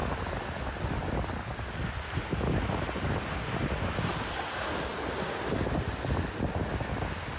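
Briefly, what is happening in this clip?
Gusting wind buffeting the microphone over choppy inlet water, with waves rushing and breaking.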